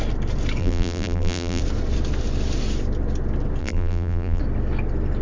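A man biting into a triple-patty pretzel-bun burger with fried onions and chewing it, with faint crunches scattered through, over a steady low hum.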